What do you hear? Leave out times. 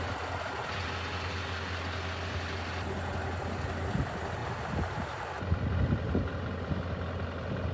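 Scania R500 truck's V8 diesel engine idling steadily.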